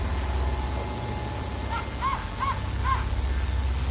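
Three short, faint bark-like calls from an unseen animal across a field, about half a second apart, a little past the middle, over a steady low hum. To the homeowner the barking didn't really sound like a dog, almost like something mimicking one.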